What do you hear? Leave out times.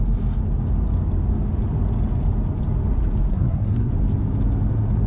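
Porsche Boxster 981 with its 2.7-litre naturally aspirated flat-six cruising with the roof down, heard from inside the open cabin: a steady low rumble of engine, tyre and wind noise.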